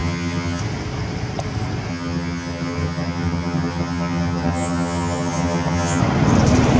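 A motor engine running steadily with a low hum, growing louder near the end, with a few faint high squeaks about four and a half seconds in.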